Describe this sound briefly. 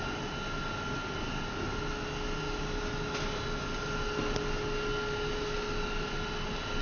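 Trioliet feeding robot running: a steady electric motor hum with a constant whine.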